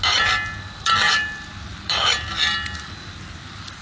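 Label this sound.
skillet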